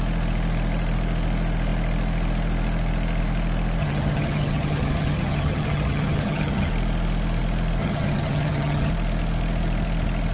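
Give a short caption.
Riding cultivator's engine idling at a steady, unchanging speed, with a constant low hum.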